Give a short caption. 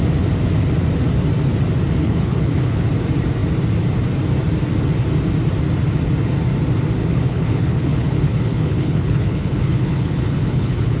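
Steady low rumble of a Boeing 757-200 in flight, engine and airflow noise heard inside the cabin from a window seat beside the wing.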